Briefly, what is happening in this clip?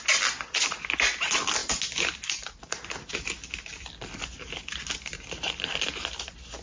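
Plastic protective film being peeled off a metal business card case.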